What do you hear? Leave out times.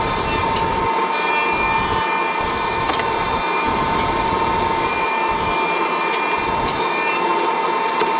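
Benchtop mortising machine running, its bit cutting a mortise into a hardwood table leg.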